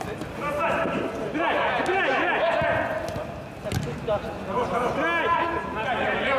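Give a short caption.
Men's voices calling out during a small-sided football game.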